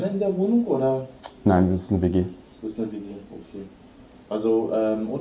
Ein Antrag auf Arbeitslosengeld II für EU-Bürger im Rahmen des Hauptmann-von-Köpenick-Dilemmas. Ein Gespräch über das gut behütete Erbe preussischer Bürokratie.